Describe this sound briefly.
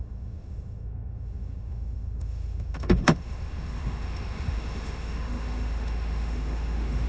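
2022 Mercedes-AMG GLA45's turbocharged four-cylinder engine idling steadily.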